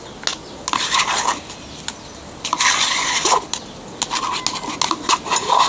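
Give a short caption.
Metal spoon scraping soft white cheese out of a plastic tub, with scattered sharp clinks of the spoon against the tub and a glass bowl and several short scraping sounds.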